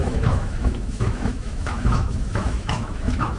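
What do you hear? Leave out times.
A horse eating feed hurriedly.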